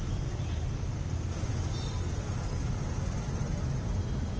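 Steady street noise: a low traffic rumble with faint voices in the background. It cuts out briefly near the end.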